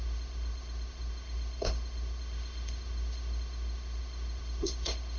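A few sharp clicks over a low steady hum: one about two seconds in, then two close together near the end.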